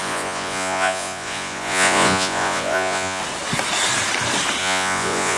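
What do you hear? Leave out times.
Ice hockey in play: skates scraping and carving on the ice, with scattered sharp clacks of sticks and puck, and players' voices calling out.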